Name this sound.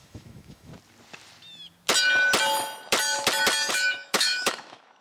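pistol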